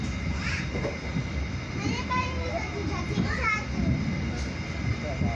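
Steady low rumble of a moving passenger train heard from inside the carriage, with children's voices calling and chattering over it several times.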